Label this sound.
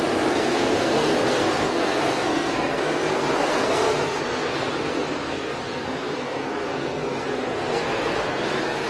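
race car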